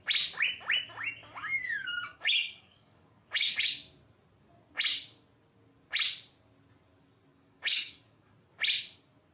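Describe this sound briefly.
Asian fairy-bluebird calling.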